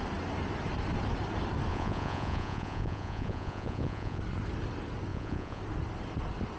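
Sea surf washing in over the shallows, with wind buffeting the microphone in irregular low gusts.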